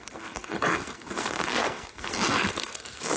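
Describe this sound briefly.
The zipper of a small fabric pouch being pulled open in several rasping strokes, mixed with the rustle of the pouch's fabric as it is handled.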